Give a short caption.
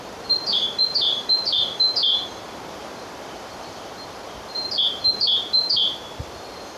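A songbird singing the same short phrase over and over.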